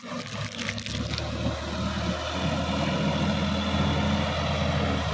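Sonalika DI-50 RX tractor's diesel engine running steadily as it pulls a tiller through a flooded paddy field, growing louder about one and a half seconds in as it comes closer.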